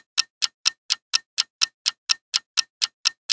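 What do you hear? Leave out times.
Clock ticking.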